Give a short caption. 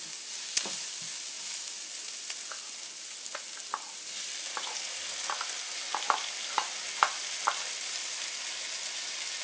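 Chopped onion and garlic frying in vegetable oil in a frying pan: a steady sizzle with scattered clicks and knocks against the pan as the food is stirred and added.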